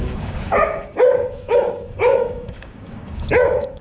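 A dog barking five times: four quick barks about half a second apart, then one more after a pause of about a second.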